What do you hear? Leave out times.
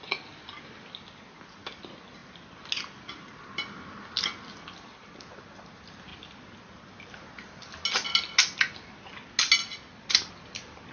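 A person eating kenkey with fried fish up close: chewing, biting and crunching that come in bursts, with quiet pauses between mouthfuls.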